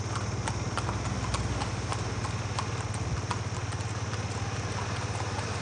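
Hooves of two Marwari horses clip-clopping on an asphalt road, an irregular run of sharp hoofbeats over a steady low hum.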